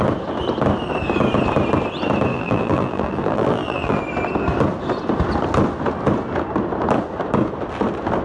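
Aerial fireworks going off in quick succession: a dense run of bangs and crackling bursts, several a second, with a high whistle for a few seconds about half a second in.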